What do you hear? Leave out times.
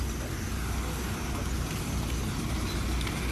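An engine running steadily, a low continuous rumble.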